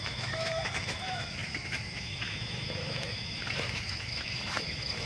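Night insects chirring steadily, with faint crackling and rustling of dry leaf litter as someone walks and handles the leaves.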